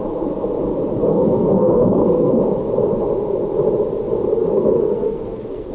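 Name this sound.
thunder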